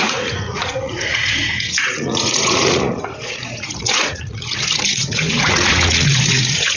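Water pouring from a hose into a plastic tub of soaking clothes, with sloshing and a few sharper splashes as the wet clothes are lifted and moved by hand.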